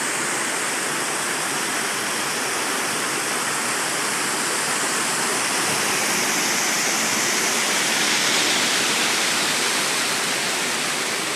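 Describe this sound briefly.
Small creek waterfall cascading over rocks into a pool.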